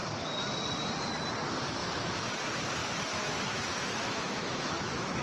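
Floodwater rushing in a steady, unbroken stream of noise, with no let-up or change in level.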